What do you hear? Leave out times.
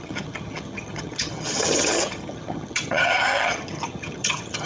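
A man eating spicy kimchi jjigae from a spoon.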